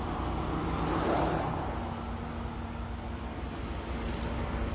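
Road traffic going by: a steady low rumble, with one car passing that swells and fades about a second in.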